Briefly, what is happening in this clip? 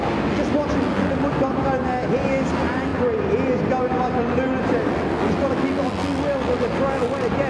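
Several motocross bikes racing round a dirt track, their engines rising and falling in pitch over and over as the riders throttle on and off through the turns and jumps.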